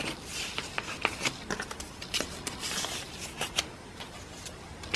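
Plastic binder sleeve pages and photocards being handled: soft crinkly rustling with scattered small clicks and taps.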